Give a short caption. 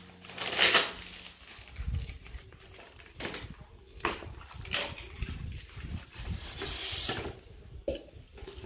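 Paper parcel wrapping and a taped cardboard box being torn open and crumpled by hand: a long run of irregular rustling, crinkling and tearing, in uneven bursts.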